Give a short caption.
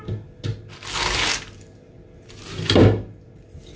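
Fresh spinach leaves rustling as handfuls are lifted off a plate and dropped into a plastic blender jar, in three spells.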